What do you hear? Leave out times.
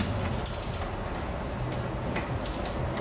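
A few sharp clicks and knocks.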